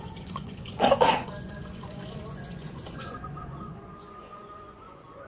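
Water running and splashing from a tap as a container is filled for watering plants, with one brief loud burst about a second in.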